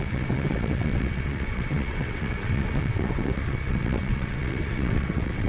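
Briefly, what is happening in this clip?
Steady wind rumble on the microphone of a riding bicycle, mixed with tyre and road noise.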